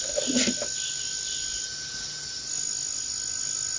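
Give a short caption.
Insects chirring steadily in a high pitch.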